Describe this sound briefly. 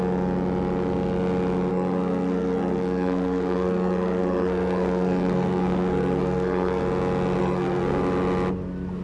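Harmony of the Seas' deep ship's horn. One blast ends just as the clip opens.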